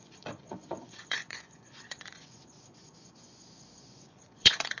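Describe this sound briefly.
Aerosol spray-paint can hissing in several short bursts.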